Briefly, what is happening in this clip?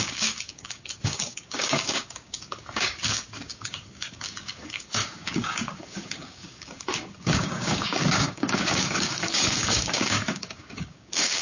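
Packaging crinkling and rustling as it is handled, with many irregular small clicks and taps.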